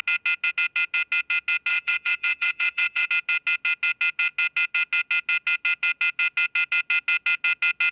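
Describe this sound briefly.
Telephone off-hook warning tone (the 'howler').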